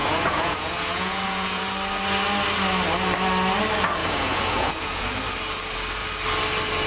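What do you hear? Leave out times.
Large vertical band saw running and cutting through thick timber. Its pitch rises and falls in slow arcs several times over a steady underlying tone.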